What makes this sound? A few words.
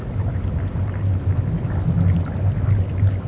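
glacier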